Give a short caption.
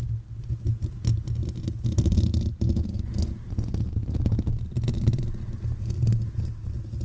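Fingernails scratching and rubbing over the metal mesh grille of a Blue Yeti microphone, close on the capsule, giving a continuous scratchy rustle over a heavy low rumble, with now and then a sharper tap or click.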